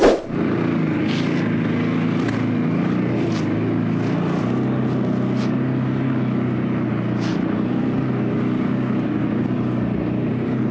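A loud hand clap just under half a second in, then a CFMOTO CFORCE 600 ATV's single-cylinder engine running at a steady speed under way, with a few faint knocks.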